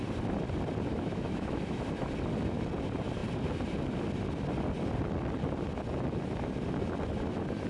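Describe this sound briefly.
Moving passenger train heard from an open carriage window: a steady rush of running noise and wind buffeting the microphone.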